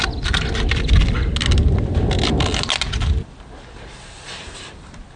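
Sheet-metal cupola roof panels and their protective plastic film being handled: crackling, rustling and scraping over a low rumble. Both cut off abruptly about three and a half seconds in.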